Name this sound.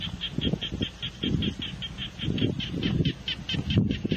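animal call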